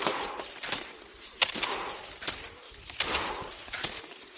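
Cross-country skis swishing over groomed snow, with a sharp click of pole tips planting about every 0.8 seconds in a steady striding rhythm.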